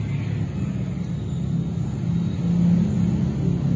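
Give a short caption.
Cat yowling while mating.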